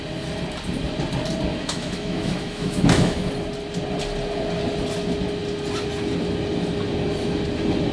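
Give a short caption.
Berlin S-Bahn electric train running at speed, heard from inside the car: a steady rumble of wheels on rail with several held whining tones.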